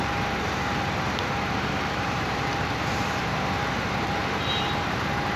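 A steady low background drone with a thin constant whine above it, and one small sharp click about a second in.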